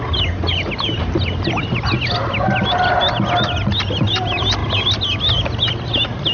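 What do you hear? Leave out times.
A group of ducklings peeping continuously.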